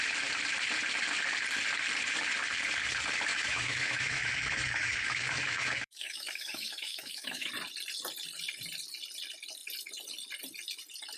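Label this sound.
frying food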